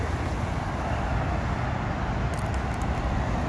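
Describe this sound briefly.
Steady low rumble of road traffic.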